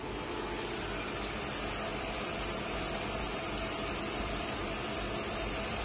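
SG 40 single diamond wire saw running as its wire cuts down through an alumina block, with coolant water pouring and splashing onto the cut. The sound is a steady hiss with a low hum.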